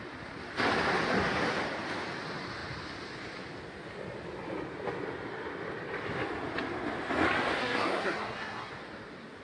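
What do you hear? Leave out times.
Ocean surf breaking and washing up the sand against a stone-block seawall.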